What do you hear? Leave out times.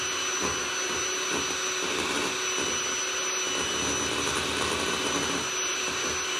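Electric hand mixer running steadily, its beaters whipping heavy cream in a glass bowl as the cream begins to thicken. A thin, steady high whine sits over the motor's noise.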